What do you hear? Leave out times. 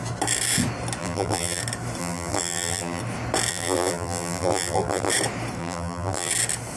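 Glass-cutter wheel scoring a glass bottle as it is turned by hand in a wooden jig, heard as short, scratchy strokes of glass being scored.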